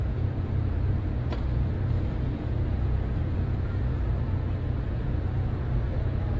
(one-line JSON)
{"title": "臺灣大學綜合體育館, Taipei City, Taiwan - In the stadium entrance", "date": "2015-07-25 19:29:00", "description": "In the stadium entrance, Sitting on ladder, Noise Generator, TV signal broadcast truck", "latitude": "25.02", "longitude": "121.54", "altitude": "23", "timezone": "Asia/Taipei"}